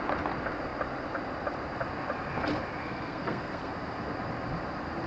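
Steady running noise of a moving vehicle heard from inside, with a light regular ticking about three times a second that stops about halfway through.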